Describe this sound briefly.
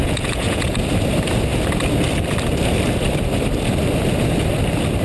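Steady rumble of wind buffeting the microphone together with mountain bike tyres rolling fast over loose gravel and rock, with small rattles and knocks from the bike on the rough trail.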